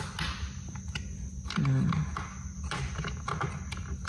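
Scattered small clicks and taps from hand-tightening the bolts that fix a dining chair's seat to its frame, with a short murmur of voice about two seconds in.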